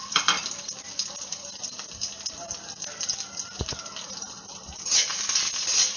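Whole spices, among them cumin, panch phoron, bay leaf, dried red chilli, cardamom and cinnamon, sizzling and crackling in hot mustard oil in an aluminium kadai. The sizzle gets clearly louder about five seconds in.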